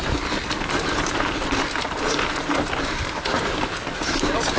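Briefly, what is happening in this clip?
Mountain bike riding noise picked up by a handlebar-mounted camera: tyres rolling over dirt and leaf litter, with small rattles and knocks over bumps and wind on the microphone.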